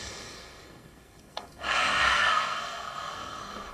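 A woman's breathing during a Pilates reformer exercise. A soft breath fades away, there is a small click about one and a half seconds in, and then a long, strong breath of about a second and a half tapers off.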